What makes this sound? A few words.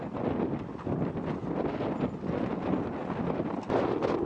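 wind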